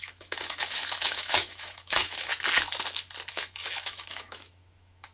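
Foil wrapper of a Bowman Chrome baseball card pack crinkling as it is torn open by hand and peeled back from the cards, stopping near the end.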